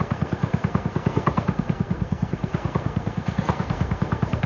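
Small open fishing boat's engine running steadily under way, a regular putt-putt of about ten beats a second.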